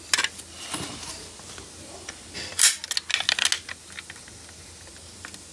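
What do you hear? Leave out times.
Die-cast model cars being handled: scattered small clicks and taps of plastic and metal parts.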